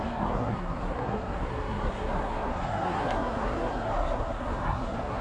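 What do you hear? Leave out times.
A mountain bike riding along a paved trail: wind rumbling on the microphone and tyre noise, mixed with the hum of road traffic. A few sharp clicks stand out.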